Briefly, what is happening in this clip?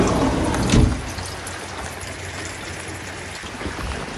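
Heavy rain falling steadily.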